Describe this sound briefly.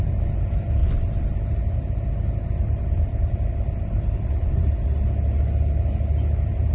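Steady low rumble of a car moving, with a constant hum above it and no sudden events: engine and road noise heard from inside the vehicle.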